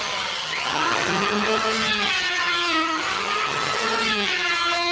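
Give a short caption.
Handheld electric wood planer starting abruptly and running at full speed while planing the top edge of a wooden cabinet. Its high whine dips in pitch each time the blades bite into the wood and climbs back between passes, several times over.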